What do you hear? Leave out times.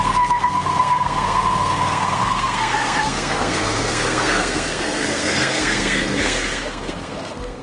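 A pickup truck doing a burnout on wet pavement: the engine runs hard with the rear tyres spinning and screeching.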